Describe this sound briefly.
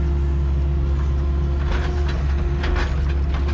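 Excavator's diesel engine running steadily with a constant tone over its low drone.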